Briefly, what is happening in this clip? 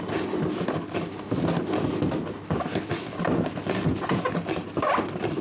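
40 mm plastic waste pipe being pushed into the lubricated rubber adapter of a boss strap connector on a 110 mm soil pipe: irregular scraping and rubbing, with scattered sharp knocks.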